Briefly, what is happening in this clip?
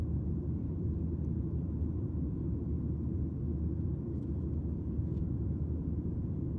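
Steady, deep cabin noise of a Boeing 737-900ER in the climb, heard from a window seat over the right wing: its two CFM56-7B27E turbofan engines running and the rush of air over the fuselage, unchanging throughout.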